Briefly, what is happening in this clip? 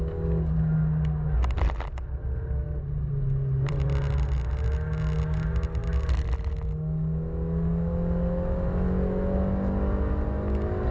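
Inside the cabin of a 1989 Honda Civic ED7 on a race circuit: its original 130 hp four-cylinder engine, lightly tuned, runs steadily.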